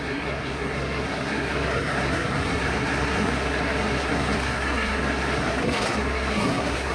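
A loader's engine running steadily under load while it holds the rear of a pickup truck up in the air. About six seconds in comes a short burst of creaking and knocking.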